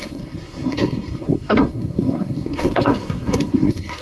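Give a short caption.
Wind buffeting the microphone and water moving against the hull of a small open boat at sea, with occasional sharp knocks.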